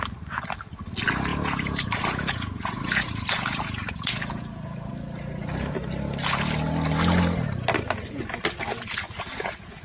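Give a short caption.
Muddy water splashing and sloshing in a shallow puddle as a barefoot person wades and feels through it.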